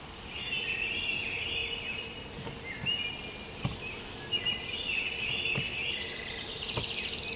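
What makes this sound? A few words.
songbirds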